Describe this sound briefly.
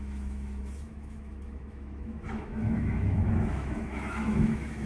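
Doosan wheeled excavator's diesel engine running steadily under load. Several times the bucket pulls down the walls, and broken concrete and brick crash and scrape into the rubble.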